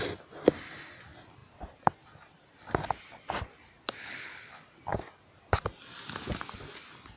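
Breathing close to the microphone, with sharp clicks and soft rustles from the handheld camera being moved over the book pages.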